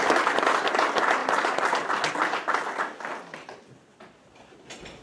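Audience applauding, many hands clapping together, tapering off and stopping about three and a half seconds in.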